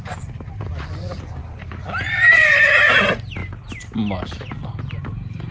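A horse whinnies loudly once, about one and a half seconds in, for a little over a second. Around it come the soft hoof steps of a horse walking on a dirt path.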